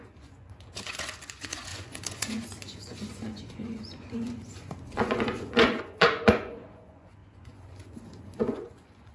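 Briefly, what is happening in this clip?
A deck of tarot cards being shuffled by hand.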